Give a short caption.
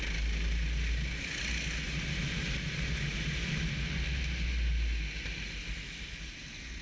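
Onboard sound of a racing kart's engine running at speed, with heavy wind buffeting on the microphone.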